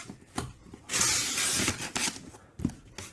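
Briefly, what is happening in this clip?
A taped cardboard case being cut open with a folding pocket knife and pulled apart: a string of clicks, scrapes and cardboard rustles.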